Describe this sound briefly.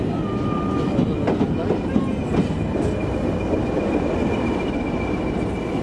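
Class 55 Deltic diesel locomotive pulling away past the listener.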